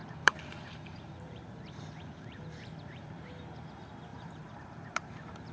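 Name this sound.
baseball bat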